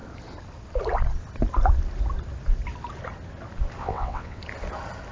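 Small waves lapping at the lake's edge, with low rumbling wind gusts hitting the microphone about a half to one and a half seconds in.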